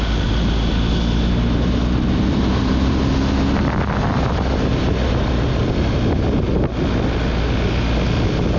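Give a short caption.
Adventure motorcycle engine running under way, with wind noise.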